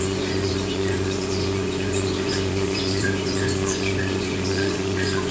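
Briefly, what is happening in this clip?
A low steady hum, with faint scattered soft ticks of wet acrylic paint dripping off the edges of the tilted canvas.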